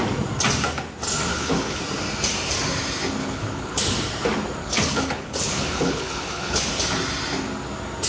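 Milk pouch-packing machine running through its cycles, filling and sealing plastic pouches, with a steady mechanical hum and a burst of hiss about every one and a half seconds.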